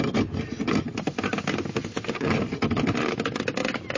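Plastic OBD-II cable connector being worked into the car's under-dash diagnostic port: a run of small, irregular plastic clicks and rattles.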